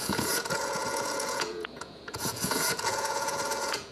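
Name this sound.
rotary phone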